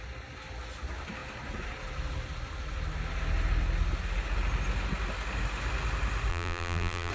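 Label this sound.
heavy machinery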